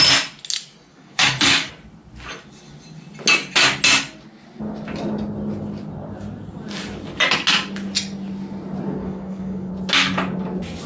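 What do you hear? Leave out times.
Steel workpieces and locking C-clamp pliers clanking and clicking against a steel welding table as parts are laid out and clamped: about twenty sharp metallic knocks at irregular intervals, with quieter handling noise between them.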